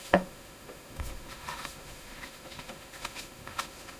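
Sheets of coloured card being handled and slid into place. There is one sharp tap about a third of a second in, then faint light rustles and ticks of card against card.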